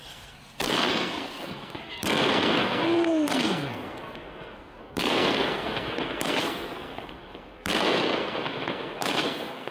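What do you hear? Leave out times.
A consumer firework battery of 40–50 mm shells (Magnum Pyro Collection) firing its shells one after another.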